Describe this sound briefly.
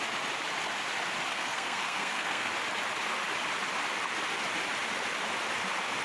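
Small waterfall: water rushing steadily over rocks into a pool, heard from right beside the falling water.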